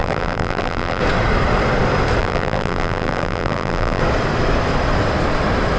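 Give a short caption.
Steady city street noise of road traffic moving past at a busy junction.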